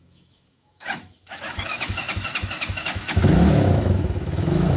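Quad bike (ATV) engine being started: the starter cranks it unevenly for a couple of seconds, then it catches about three and a half seconds in and runs loud.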